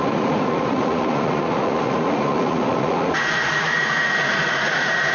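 Hand-held hair dryer running steadily: a continuous blowing noise with a motor hum. About halfway through the sound shifts and a higher steady whine joins it.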